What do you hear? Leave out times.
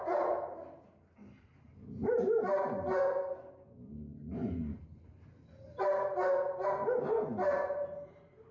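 A dog barking repeatedly in bouts of several quick barks with short pauses between.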